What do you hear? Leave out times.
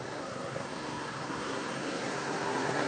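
A motor vehicle passing by.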